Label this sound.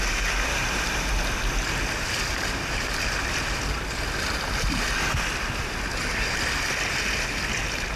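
river water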